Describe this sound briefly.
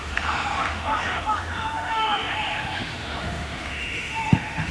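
Distant voices of players and onlookers shouting and calling across an outdoor soccer field.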